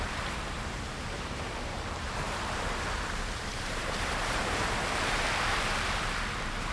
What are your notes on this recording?
Surf at the cobblestone beach of Dover with the rumbling of the ferryboats' engines at the Eastern Docks in the background.